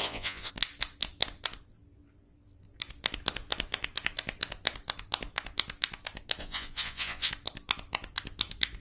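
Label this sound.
hand rubbing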